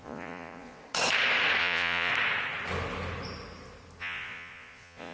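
Nine-ball break shot on a pool table. The cue ball smashes into the rack with a loud clack about a second in, followed by a fading clatter of balls scattering. Further sharp knocks come near the end.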